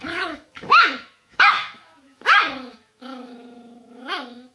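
Yorkshire terrier barking: four short, sharp barks, then one longer drawn-out call that rises briefly near its end.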